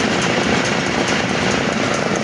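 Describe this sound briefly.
Locally made Ruston Hornsby-type horizontal diesel engine running steadily, driving the flat belts and line-shaft pulleys of a flour mill. The engine and the running belts make a loud, even clatter.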